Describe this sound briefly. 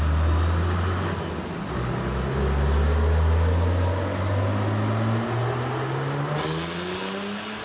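Mercedes OM606 six-cylinder turbo-diesel in a Nissan Patrol, running a full-throttle pull on a chassis dyno.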